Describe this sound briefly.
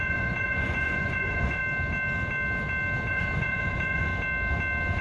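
Freight train of covered hopper cars rolling steadily past, with wheel rumble and noise on the rails.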